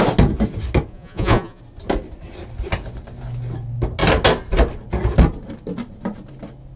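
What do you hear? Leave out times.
Handling and unsealing a trading card box: plastic shrink wrap crinkling and tearing, cardboard box lid and flaps opened, with repeated knocks and taps on the table.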